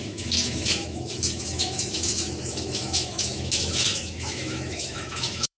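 Water poured from a plastic mug over long wet hair, splashing down in repeated pours, as when rinsing hair. The sound cuts off suddenly near the end.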